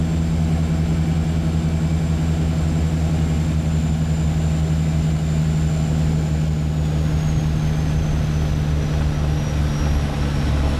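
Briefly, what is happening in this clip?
Turboprop seaplane's engines and propellers droning steadily, heard inside the cockpit, with a regular throbbing beat in the low drone and a faint high turbine whine.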